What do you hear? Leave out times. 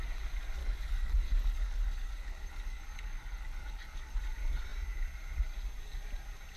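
Wind rumbling on the microphone over water lapping against the side of a small open boat.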